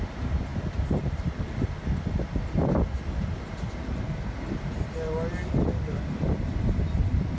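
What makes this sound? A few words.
car interior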